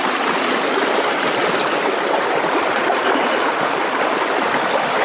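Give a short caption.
Steady rush of a shallow rocky river with a current, water washing and gurgling over stones without a break.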